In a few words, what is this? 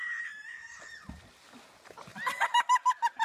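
scream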